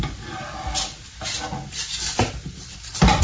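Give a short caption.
Avocado talipatti flatbread frying on a hot tawa with a steady sizzle, while a metal spatula scrapes and taps against the pan in irregular sharp strokes.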